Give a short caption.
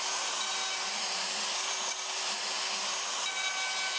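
CNC router spindle running a 1/2-inch straight-fluted plunge bit through plywood on a radial finishing pass.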